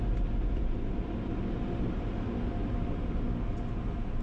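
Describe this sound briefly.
Car wash drying blowers running, heard as a steady low rumble through the closed cabin of the SUV.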